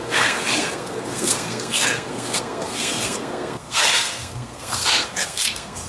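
Short, dry rubbing strokes of a hand brushing over a gouge-carved beech board and its loose wood shavings, about eight in all, each a fraction of a second long. A soft low thump comes near the end.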